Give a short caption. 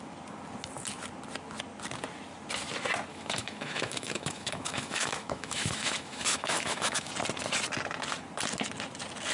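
Stickers being peeled off a glossy backing sheet, the sheet crinkling and crackling as it is handled. The sound comes in irregular bursts of sharp crackles and clicks with short quiet pauses between them.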